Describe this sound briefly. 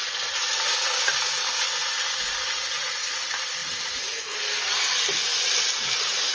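Marinated chicken breast strips sizzling in hot oil in a pot, shallow-fried at high heat: a steady, dense hiss.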